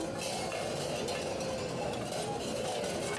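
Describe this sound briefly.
Tin cans hung all over performers' costumes clinking and rattling against each other and against a thin metal rod, a dense run of small metallic clicks. Now and then a short pitched tone sounds over the clatter.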